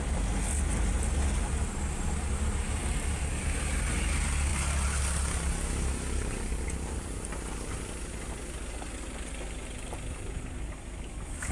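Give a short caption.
Pickup truck on the move.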